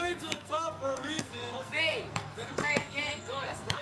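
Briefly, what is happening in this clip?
A basketball bouncing on a hard court, several separate irregular bounces.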